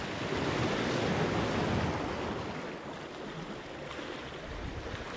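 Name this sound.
ocean waves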